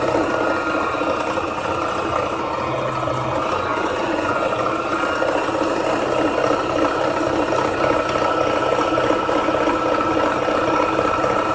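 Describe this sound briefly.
Needle-felting machine running steadily with a constant high whine, its needles punching green wool felt as a leaf is felted.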